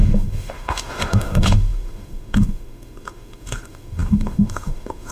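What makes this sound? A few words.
chewing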